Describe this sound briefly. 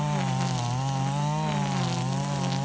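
KAAZ URP260AL-TB26 brush cutter's 25cc two-stroke engine running at high revs while cutting grass, its pitch wavering as the blade meets the grass.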